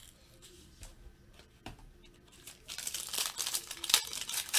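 Foil wrapper of a 2016 Diamond Kings baseball card pack crinkling and tearing as it is opened by hand, starting about three seconds in. Before that, only a few soft knocks as the packs are handled.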